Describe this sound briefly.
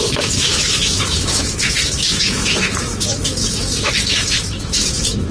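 Black gel pen nib scratching across paper in short strokes, a faint dry hiss.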